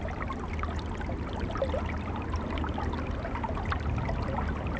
In the rice fields, Traffic Sound, The sound of water, Streams waterway, Very hot weather
Zoom H2n MS+ XY
Taitung County, Taiwan